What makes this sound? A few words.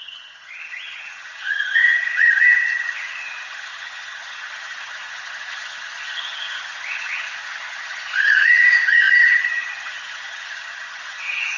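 fairy pitta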